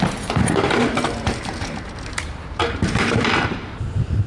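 BMX bike riding: tyres rolling with sharp knocks and clanks of the bike hitting and landing, one at the very start, one just under a second in and a cluster about three seconds in.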